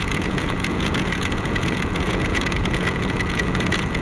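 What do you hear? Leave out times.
Bajaj Pulsar NS200 motorcycle engine running steadily at cruising speed, mixed with loud, even wind and wet-road rush.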